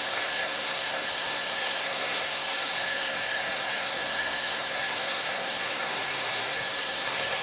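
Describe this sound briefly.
1995 Cadillac Fleetwood's V8 engine idling steadily, heard up close in the engine bay, with a steady whine over the running noise. The engine is being run after a coolant refill to work trapped air out of the cooling system.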